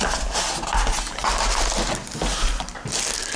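Cardboard fishing-reel box being opened by hand: rustling and scraping of the box and its flaps with many small clicks and one sharper tap about half a second in.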